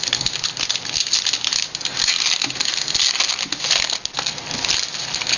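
Foil wrapper of a 2010 Topps Series 1 baseball card pack being torn open and crinkled by hand: a continuous run of sharp crackling.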